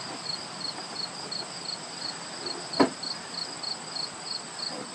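Crickets chirping steadily, a high, evenly repeated pulse of about four chirps a second. There is a single short knock about three seconds in.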